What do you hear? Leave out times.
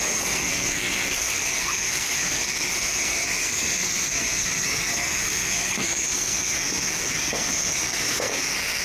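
Steady rain hiss with scattered small drips and taps.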